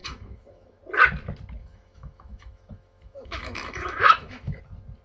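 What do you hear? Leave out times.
Puppies barking during rough play.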